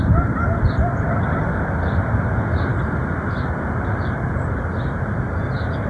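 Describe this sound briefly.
Outdoor ambience.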